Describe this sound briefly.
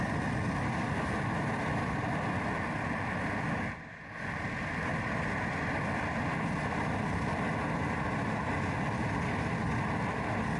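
Homemade pipe burner for a metal-melting furnace, firing in the open with a loud, steady rushing noise of gas and flame.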